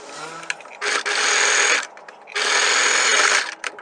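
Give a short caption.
Electric domestic sewing machine top-stitching with a wide zigzag stitch. Light clicks come first.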